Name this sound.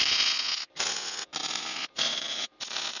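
MIG welder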